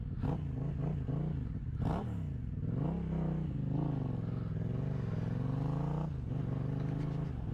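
Yamaha MT-07's parallel-twin engine running under way, its pitch dipping and then rising again with the throttle about two to three seconds in, holding steady, then dropping off near the end. A couple of brief knocks come in the first two seconds.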